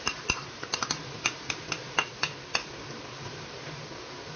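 A spoon tapping and scraping against a plate as tomato ketchup is emptied into a pot of mince: a quick, irregular run of about a dozen light clicks over roughly three seconds, then they stop.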